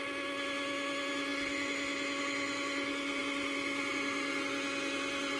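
Small 12-volt blower motor for a tote hot tub's air bubbler, running with a steady, even hum and whine; it is noisy. The air is not yet bubbling up through the water, which puzzles the owner.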